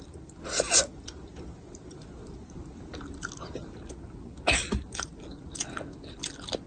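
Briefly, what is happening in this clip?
A person eating noodles from soup by hand, chewing quietly with wet mouth sounds.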